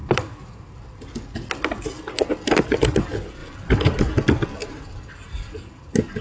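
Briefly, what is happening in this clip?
Typing on a computer keyboard.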